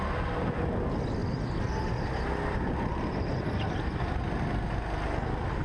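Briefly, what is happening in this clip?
Go-kart running at speed around a track, its drive note rising and falling in pitch as it slows for corners and accelerates out of them, over a steady rumble of tyres and wind.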